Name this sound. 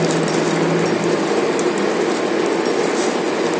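puppy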